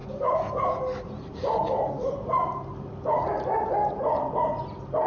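A dog vocalizing in a string of about five pitched whining calls, each up to about a second long with short gaps between.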